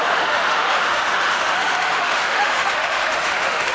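Theatre audience applauding steadily in response to a comedian's joke.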